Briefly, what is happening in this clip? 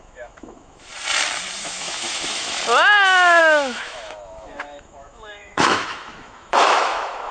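Aerial firework going up with a long hiss and a loud falling cry over it.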